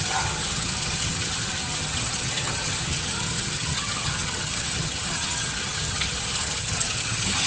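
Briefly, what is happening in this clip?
Sliced onion and ginger sizzling in hot oil in a nonstick frying pan, with scattered small pops and clicks.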